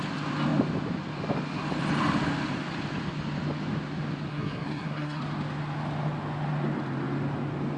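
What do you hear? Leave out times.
Caterpillar 535D log skidder's diesel engine running steadily under way with a constant low drone.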